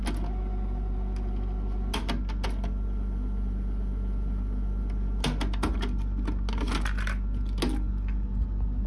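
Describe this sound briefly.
Mechanical clicks and clunks from a Technics RS-D190W dual cassette deck as its piano-key transport buttons are pressed and its cassette doors are worked. The clicks come singly and in quick clusters, over a steady low hum.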